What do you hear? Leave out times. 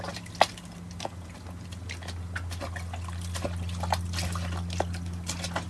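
Low steady drone of a sailboat's inboard engine under way, with water lapping, splashing and dripping along the hull in many small clicks.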